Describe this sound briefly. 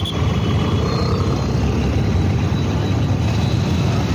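Dense road traffic of motorcycles and other vehicles: a loud, steady rumble of engines.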